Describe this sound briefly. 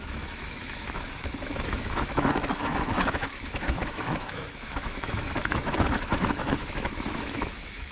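Mountain bike riding down a dirt forest trail: tyres rolling over packed earth, roots and dry leaves, with the bike rattling and knocking over bumps.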